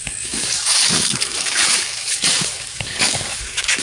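Footsteps through dry leaf litter, a rustling crunch with each step at a steady walking pace.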